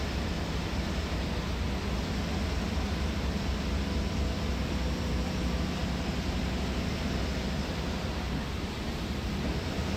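Steady low rumble and rushing noise inside a GSRTC bus driving at highway speed in heavy rain: engine, tyres on the wet road and rain on the bus.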